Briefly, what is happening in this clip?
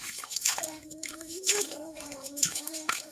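A hand splashing and scooping in muddy water in a small hole, feeling for fish: a run of irregular wet splashes and drips.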